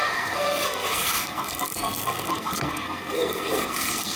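A large kitchen knife slicing raw beef on a wooden chopping block, with one sharp knock of the blade on the wood about three seconds in.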